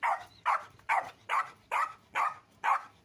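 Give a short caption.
Golden retriever puppy barking.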